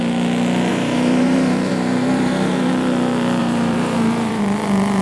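Ford Super Duty diesel pickup engine running flat out under load while pulling a weight-transfer sled. The engine note holds high and steady, sags about four and a half seconds in, then falls in pitch near the end as the truck slows.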